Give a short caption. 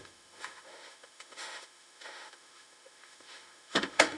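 A heavy cloth cover being pulled over a hut doorway and secured.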